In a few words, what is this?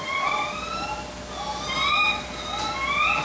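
chicken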